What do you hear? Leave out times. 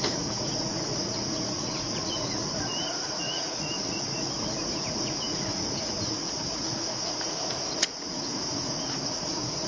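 Steady high-pitched insect chorus with no break, with a low steady hum under it and now and then a quick run of short chirps.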